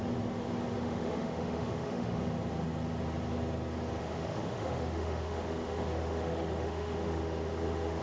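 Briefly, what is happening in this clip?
Cessna 172 Skyhawk's piston engine and propeller at takeoff power, heard from the cockpit: a loud, steady drone through the takeoff roll and climb-out.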